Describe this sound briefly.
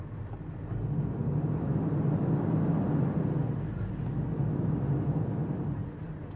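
Heavy truck's engine heard from inside the cab while driving through mud.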